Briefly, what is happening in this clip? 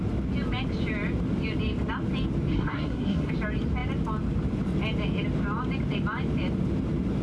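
Steady low rumble inside the cabin of a Boeing 737-800 airliner taxiing after landing: engine noise and the roll of the wheels on the taxiway.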